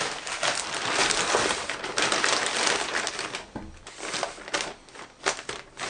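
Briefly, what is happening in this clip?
Plastic poly shipping mailer crinkling as it is set down and handled.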